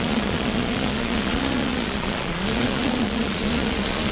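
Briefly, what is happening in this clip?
Enclosed-propeller multirotor drone's motors and props humming, the pitch wavering up and down as the flight controller keeps changing motor power against gusts of about 45–50 mph. Heavy wind noise on the onboard camera's microphone runs under the hum.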